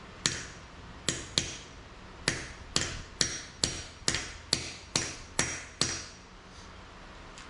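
Hammer striking steel about a dozen times, mostly in an even beat of about two blows a second, each hit ringing briefly, with two lighter taps near the end. A new U-joint's bearing cap is being driven into the drive shaft yoke.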